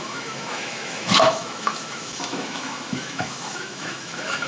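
Plastic Cherry Chomper cherry pitter clicking as it is handled: one sharper click about one and a half seconds in, then a few faint ticks.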